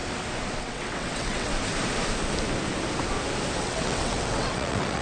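Canal water surging and crashing over the quay in the big wave thrown up by a cargo ship's sideways launch: a steady, heavy rushing of water.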